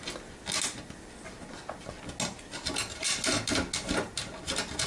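Light metallic clicks and taps of a metal TV-mount bracket and its bolts being handled while bolts are fitted to its back, scattered and more frequent in the second half, with a sharper knock about three seconds in.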